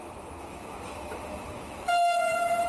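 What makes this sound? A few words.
train horn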